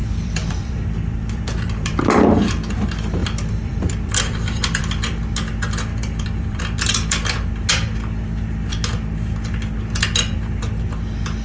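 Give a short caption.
Small metal clicks and taps of a steel range-cord clamp being handled against the range's sheet-metal back panel while its screws are started with a screwdriver.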